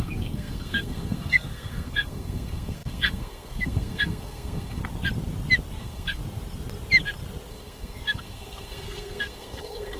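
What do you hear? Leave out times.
Osprey calling faintly.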